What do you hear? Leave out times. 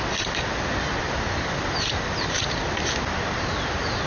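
Small birds giving a series of short, high, falling chirps over a steady background hiss of woodland ambience.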